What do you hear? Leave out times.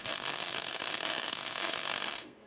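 Electric arc welding on a metal exhaust part held in a vise.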